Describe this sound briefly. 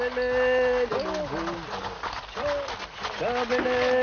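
Newborn baby crying in long, held wails that bend in pitch at their ends.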